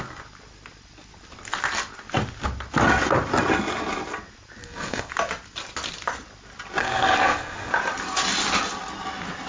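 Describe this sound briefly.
Broken slabs of sand-cement floor screed being lifted and shifted by hand, clattering and scraping against each other.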